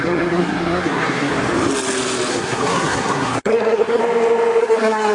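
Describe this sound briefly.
Classic racing car engines running at speed on the circuit, with their pitch shifting as cars pass.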